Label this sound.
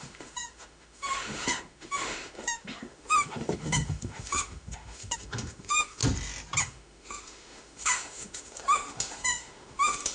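squeaky toy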